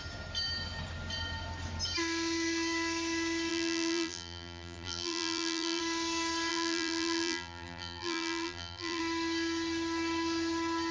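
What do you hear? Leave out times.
Train whistle sounding the long-long-short-long crossing signal.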